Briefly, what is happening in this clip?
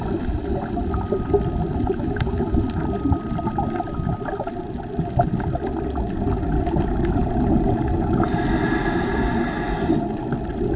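Underwater noise picked up by a GoPro in its waterproof housing on a scuba dive: a steady low rumble with fine crackling.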